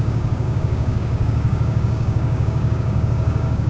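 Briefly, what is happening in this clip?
MAN NL 202 city bus's diesel engine running steadily through its Renk gearbox, with a faint whine above the deep engine note.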